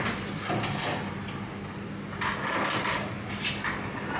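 Irregular short scraping and clicking handling noises from tools at a soldering bench, a cluster of them in the middle, over a steady low hum.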